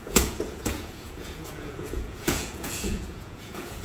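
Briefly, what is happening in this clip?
Boxing gloves landing punches during sparring: irregular sharp thuds.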